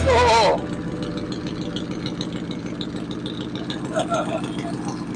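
A brief loud shout near the start, then a motorcycle engine idling steadily, with faint voices around it.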